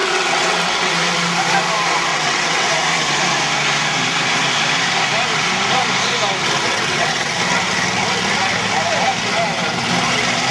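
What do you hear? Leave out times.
Engines of a pack of autocross buggies racing together at high revs, many overlapping pitches rising and falling as the cars accelerate and shift.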